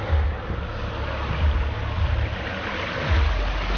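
Water rushing down a flume body slide under a rider on a mat, with repeated low thumps, ending in a splashdown into the pool near the end.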